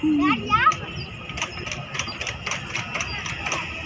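Metal pivots of an outdoor-gym air-walker clicking and knocking over and over as its footplates swing, with a short voice and a quick squeal near the start.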